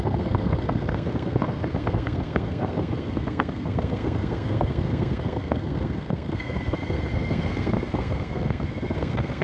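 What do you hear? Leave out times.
Honda NXR 150 Bros motorcycle's single-cylinder engine running steadily at cruising speed, mixed with strong wind rush on the bike-mounted microphone.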